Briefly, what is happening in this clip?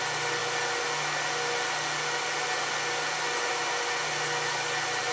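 Apple Xserve server and Xserve RAID cooling fans running steadily: an even, loud whir with several steady whining tones on top and a low drone that pulses unevenly.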